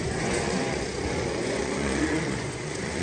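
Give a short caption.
Mini jet boat's Kawasaki 650 engine running at speed, fading as it moves away.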